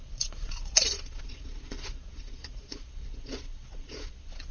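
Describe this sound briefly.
Close-up chewing of crunchy salad greens.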